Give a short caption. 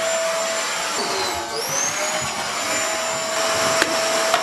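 Cylinder vacuum cleaner running steadily, a loud whooshing suction with a high motor whine.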